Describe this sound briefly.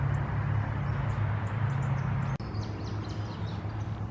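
Steady low engine hum with a wide hiss over it, and faint high bird chirps scattered above.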